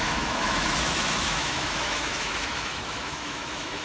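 Car tyres hissing on a wet road, fading as the vehicle moves away.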